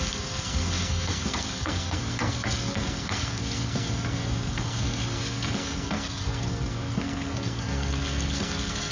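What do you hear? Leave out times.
Chicken liver sizzling as it fries in a pan, stirred with a wooden spatula that clicks and scrapes against the pan again and again.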